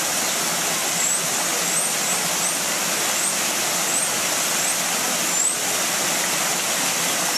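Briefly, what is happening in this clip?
Steady rushing of falling water, with short high chirps of small birds in two spells.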